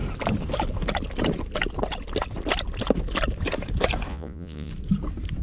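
A Doberman lapping at water poured from a plastic bottle into its mouth, with the spill splashing and dripping onto the boat deck: a quick, irregular run of wet clicks and splashes.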